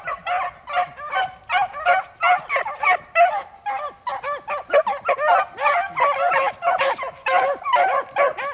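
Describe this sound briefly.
A pack of beagles baying while running a rabbit's scent trail.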